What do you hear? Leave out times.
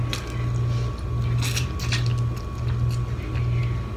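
Eating steamed blue crab by hand: shell being picked apart and meat chewed, with scattered sharp clicks and cracks of shell.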